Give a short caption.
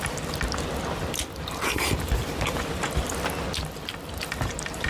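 Close-miked eating sounds: fingers squishing and mixing rice with fish curry, along with chewing and lip-smacking. It is a dense, continuous run of wet clicks and smacks.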